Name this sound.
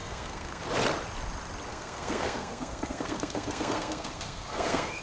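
water lapping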